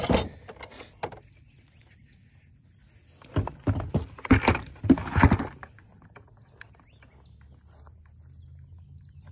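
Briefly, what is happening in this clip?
A steady high insect drone, with bursts of rustling and knocking from hands and gear being worked in dry grass and dirt.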